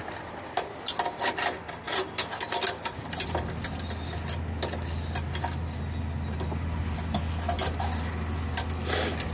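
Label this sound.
turbo intake fittings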